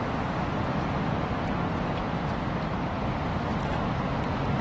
歐厝沙灘, Kinmen County（ - At the beach
At the beach, Sound of the waves
Zoom H2n MS+XY